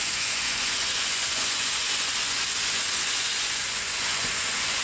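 Thin, oil-coated ribeye steak sizzling steadily as it sears in a smoking-hot frying pan, an even, bright hiss.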